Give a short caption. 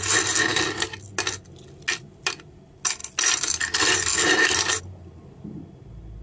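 Handful of steel washer-head screws scooped up and handled in a bin, clinking and rattling against each other in several bursts.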